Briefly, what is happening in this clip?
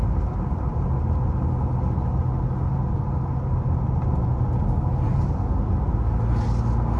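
Car driving on a wet road, heard from inside the cabin: a steady low rumble of engine and tyres, with a low engine hum that swells and fades several times.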